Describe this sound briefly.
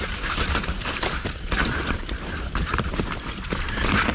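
Mountain bike clattering and rattling over rough, rocky ground, with wind buffeting the microphone as a heavy rumble.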